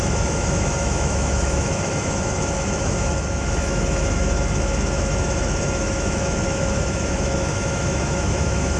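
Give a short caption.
Zeppelin NT airship's engines and propellers droning steadily, heard from inside the passenger gondola, with a few constant tones over a wide rushing noise.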